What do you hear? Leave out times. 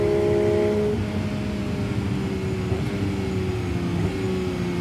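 Porsche 911 GT3 RS (992) 4.0-litre naturally aspirated flat-six revving hard on track. The pitch climbs with the revs and drops back at each gear change.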